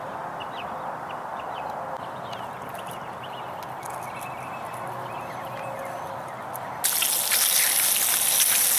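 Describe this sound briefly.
Bacon sizzling in a cast-iron skillet over a campfire.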